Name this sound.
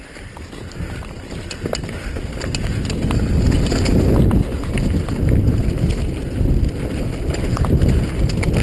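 wind noise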